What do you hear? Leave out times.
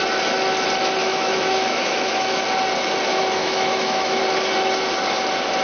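Jenn Wei JW-21M CNC lathe cutting a spinning workpiece under flood coolant: a steady hiss of coolant spray and cutting, with a constant multi-tone whine from the running machine.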